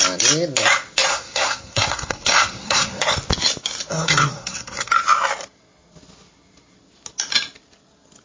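A spoon scraping thick dipping sauce out of an earthenware mortar and knocking it into a china bowl: a busy run of scrapes and clinks for about five and a half seconds, then quiet but for one short scrape about two seconds later.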